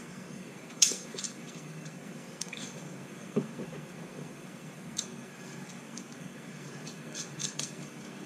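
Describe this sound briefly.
Light clicks of parts and screws being handled.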